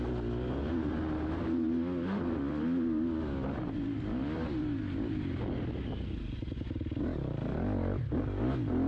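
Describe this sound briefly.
Motocross dirt bike engine ridden hard on the track, revving up and down continually as the throttle opens and closes, heard from on the bike.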